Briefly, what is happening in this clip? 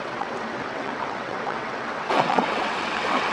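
Stream water running over rocks into a pool, a steady even rush.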